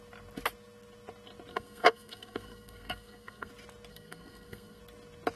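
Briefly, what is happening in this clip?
Scattered small metal clicks and taps as an Allen key works the bolts of a machined aluminium optical block and its photomultiplier tube housing is handled and set down, with a few sharper knocks among them.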